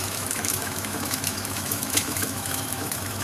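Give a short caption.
Eggs frying in hot oil in a small nonstick pan, sizzling steadily with quick spitting crackles.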